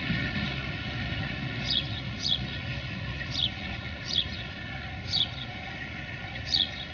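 A small bird repeats short, high, falling chirps, often in pairs, starting about one and a half seconds in. Beneath it runs a steady low rumble.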